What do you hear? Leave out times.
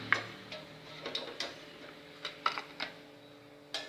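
Stainless-steel wire spider strainer clinking and tapping against a steel deep-frying kadai as fried pieces are lifted out and set down: a string of sharp metal clinks.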